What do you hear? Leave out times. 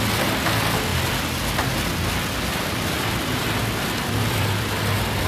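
Pressure washer jet spraying steadily onto wet concrete, hissing and spattering as it strips thick moss from the surface.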